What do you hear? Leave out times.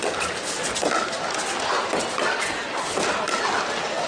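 Pickleball rally.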